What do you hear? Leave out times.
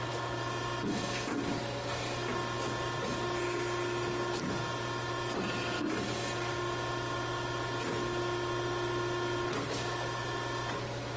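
Hydraulic pump unit of a Pines i-Line CNC 038 tube bender running with a steady hum.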